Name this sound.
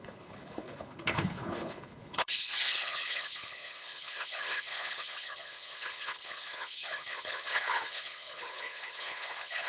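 angle grinder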